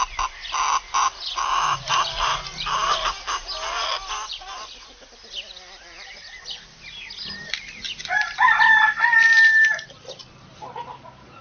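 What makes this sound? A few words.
rooster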